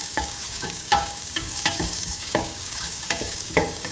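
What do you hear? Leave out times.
Sliced onions frying in hot oil in a stainless steel pan, sizzling steadily while being stirred, with frequent irregular clicks and scrapes of the utensil against the metal pan. They are being sautéed until they lose their pinkish colour.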